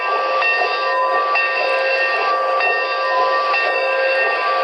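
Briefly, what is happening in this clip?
Sound decoder of a Broadway Limited HO-scale Santa Fe 4-6-4 Northern 3751 model locomotive playing recorded steam-locomotive running sounds through its small onboard speakers: a steady steam hiss with several steady ringing tones layered over it, and no low end.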